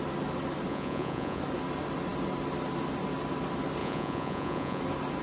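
Steady drone of an idling engine with fan-like hiss and a low hum, heard from inside a vehicle cab; a short click near the end.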